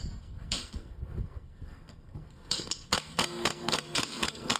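Airsoft rifle firing: a single shot, another just under a second later, then a quick string of about ten shots, roughly five a second, fired in rapid succession.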